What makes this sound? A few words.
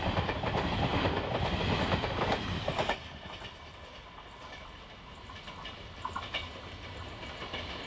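train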